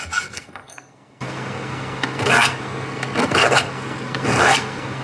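A flat hand file rasping on the cut end of a 1/4-inch steel rod, in slow strokes about one a second, with a faint steady hum underneath.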